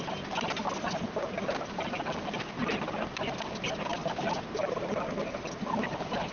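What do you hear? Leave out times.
Plastic rice paddle scooping cooked rice out of a large stainless-steel rice cooker and packing it into plastic bento boxes: a busy run of irregular soft clicks, taps and scrapes.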